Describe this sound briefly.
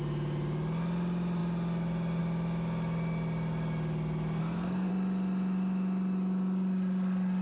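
6.0-litre LS V8 engine in a Yamaha WaveRunner FZR jet ski running under way. Its note steps up in pitch several times as the throttle opens.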